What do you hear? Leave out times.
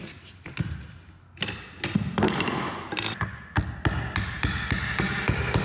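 Claw hammer knocking apart a cedar plank sign: a run of irregular knocks of steel on wood as the boards and battens are struck loose.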